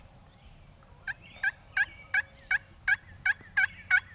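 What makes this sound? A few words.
turkey call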